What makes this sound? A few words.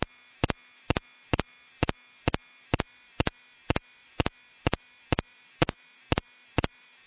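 click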